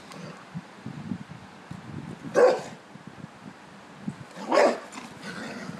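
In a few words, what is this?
dog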